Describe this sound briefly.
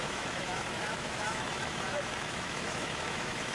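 Steady outdoor road noise of traffic and idling vehicles with scattered faint voices.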